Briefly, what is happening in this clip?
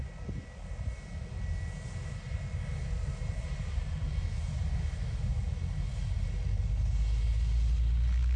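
Airliner engines running.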